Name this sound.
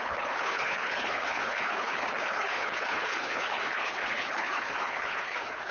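applause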